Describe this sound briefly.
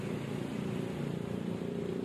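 Busy road traffic close by: buses, cars and motorcycles passing, their engines making a steady low drone.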